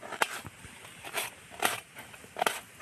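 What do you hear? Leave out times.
A small knife slicing red onions over a steel plate.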